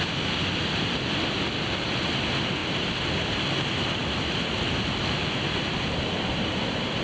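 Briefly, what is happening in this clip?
Whitewater rapids rushing over rocks and ledges: a loud, steady wash of water noise, with a few brief shifts in level.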